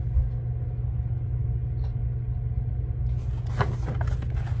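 Steady low background hum with faint steady tones above it, and a short rustle about three and a half seconds in.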